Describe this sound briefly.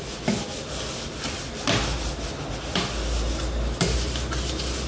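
Washing up by hand at a kitchen sink: a sponge rubbing over a metal roasting tray, with scattered knocks of dishes and the tray against the sink.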